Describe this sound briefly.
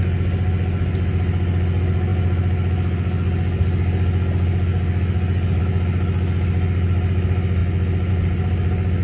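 Fishing boat's engine running steadily at sea: a low, even drone that does not change.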